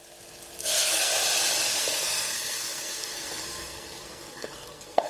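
Liquid horse gram kuzhambu mixture poured onto hot oil and fried tempering in a steel pot: a sudden loud sizzling hiss about a second in that slowly dies away. A single short metallic clink rings near the end.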